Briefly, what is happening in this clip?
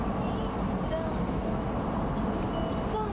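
Steady road and wind noise of a vehicle travelling at highway speed, with a low steady hum underneath.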